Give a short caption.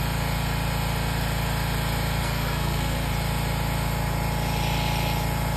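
A pressure washer's small gasoline engine running steadily.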